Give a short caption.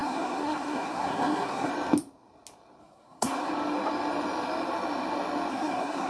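Static and hiss from a home-built radio receiver's loudspeaker.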